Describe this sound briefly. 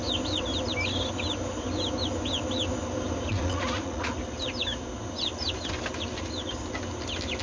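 A brood of young chicks peeping: many short, high, falling chirps scattered throughout, over a steady low hum.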